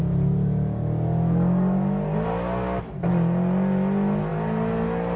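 Supercharged Scion FR-S flat-four engine accelerating hard, heard from inside the cabin. Its pitch climbs steadily, breaks briefly about two and a half seconds in as it shifts up, then climbs again until another upshift near the end.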